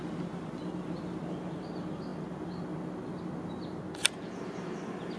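Steady low hum with one sharp click a little past three and a half seconds in.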